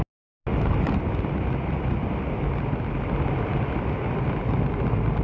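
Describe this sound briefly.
Steady noise of a vehicle riding along a wet street: engine and tyre hiss with wind buffeting the microphone.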